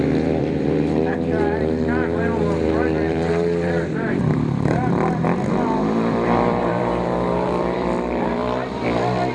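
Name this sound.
motorcycle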